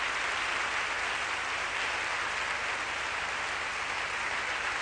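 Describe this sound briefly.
Theatre audience applauding, a long steady ovation of many hands clapping that eases off only slightly.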